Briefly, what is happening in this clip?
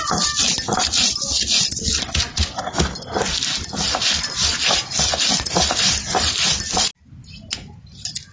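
Stone roller being rolled and rubbed over a flat grinding stone, crushing garlic and seeds into a paste: gritty scraping and cracking in short bouts with brief pauses.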